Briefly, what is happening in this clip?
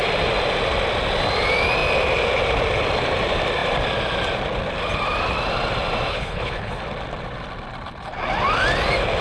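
RC car's motor whining, its pitch climbing with each burst of throttle: several short pulls early on, a long steady run.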